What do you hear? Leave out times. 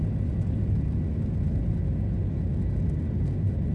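Cabin noise of a Boeing 737-800 taxiing: the CFM56 engines run at low taxi thrust with a steady, even rumble, heard from inside the cabin.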